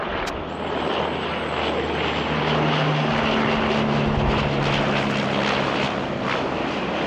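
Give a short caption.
Airliner's engines passing close by.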